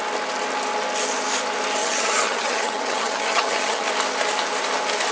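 Margarine and brown sugar glaze boiling in a saucepan: a steady bubbling sizzle with fine crackling pops, the sugar fully melted.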